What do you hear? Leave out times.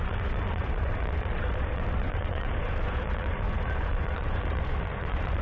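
1970 Zetor 4511's 3.1-litre four-cylinder diesel engine running steadily under load while it pulls a mounted plough through the furrow.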